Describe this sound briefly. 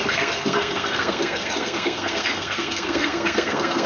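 Wort draining from an orange drink-cooler mash tun as a steady running, pouring stream: the first runnings of an all-grain mash after starch conversion, before a batch sparge.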